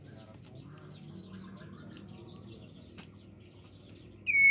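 Female white-rumped shama giving a loud, clear whistled call note that slides down in pitch near the end. It is a female in breeding condition calling to a male. Before it there is only faint twittering over a low background rumble.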